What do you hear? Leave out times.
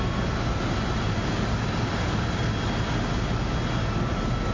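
Helicopter engine and rotors heard from inside the cabin in flight: a loud, steady low rumble with thin, steady whining tones above it.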